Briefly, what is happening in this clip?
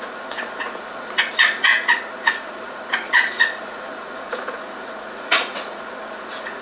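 Cope's gray tree frogs calling.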